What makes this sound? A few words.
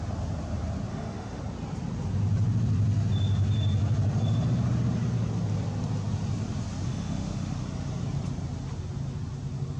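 vehicle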